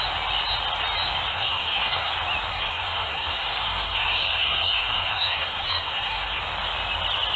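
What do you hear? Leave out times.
Small birds chirping in short, scattered calls over a steady hiss and low hum, as picked up by a nest-box camera's microphone.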